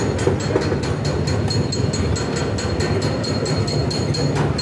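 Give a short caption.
Steady street din of idling and creeping CNG auto-rickshaws and motorcycles in a traffic jam: a continuous engine rumble with a fast, even ticking.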